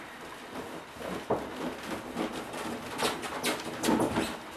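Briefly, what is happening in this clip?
A handful of irregular light knocks and clicks, spaced unevenly, over a faint background hiss.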